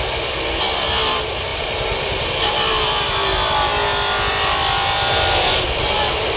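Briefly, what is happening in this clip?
Electric abrasive cut-off saw grinding through steel, its motor tone sagging as the disc bites and recovering between cuts, over a harsh grinding hiss that comes and goes with each cut.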